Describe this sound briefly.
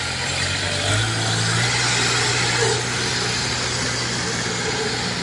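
Engine of a tracked rice-field carrier cart running steadily as it crawls past over the harvested stubble.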